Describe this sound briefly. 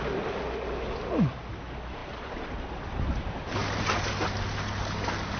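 Sea waves washing and wind buffeting the microphone.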